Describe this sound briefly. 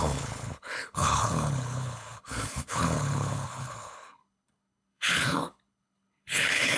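A voice actor's wordless cat-monster vocalisation.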